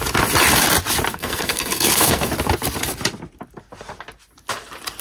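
Kraft-paper envelope and plastic wrapping rustling and crinkling as a package is opened by hand. The noise dies down about three seconds in, leaving a few light clicks and a short rustle near the end.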